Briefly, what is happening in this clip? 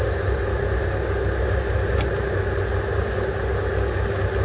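Steady low background rumble that does not change, with a few faint light clicks scattered through it.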